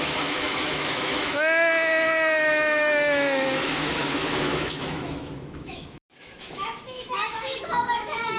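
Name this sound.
firework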